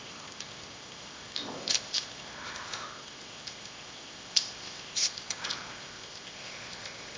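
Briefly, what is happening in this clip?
Small metal construction-set parts (perforated strips, long screws and nuts) clinking and clicking as they are handled and fitted together.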